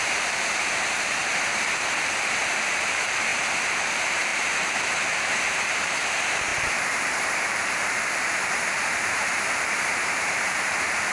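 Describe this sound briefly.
Rocky mountain stream rushing over boulders: a loud, steady whitewater rush, its tone shifting slightly a few times.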